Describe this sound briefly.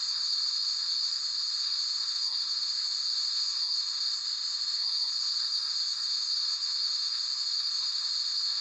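White noise: a continuous, unchanging hiss, bright and high-pitched, with almost nothing low in it.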